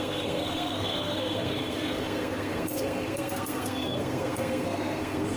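Low room noise with a cluster of faint, light clicks about two and a half seconds in: a metal spoon set into a glass cup.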